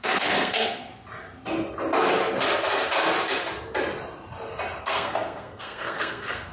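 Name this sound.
hand tools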